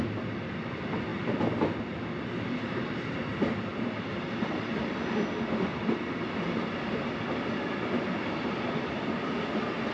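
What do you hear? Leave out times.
A train running past on the rails: a continuous rolling rumble with scattered sharp clacks as the wheels cross rail joints.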